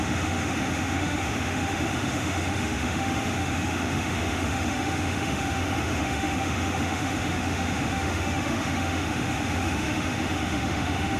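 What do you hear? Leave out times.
GEK-class diesel-electric locomotive standing and idling steadily, with a thin steady whine over the engine.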